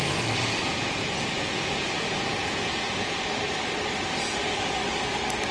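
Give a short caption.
A motor vehicle running, heard from inside it: a steady rumble with hiss.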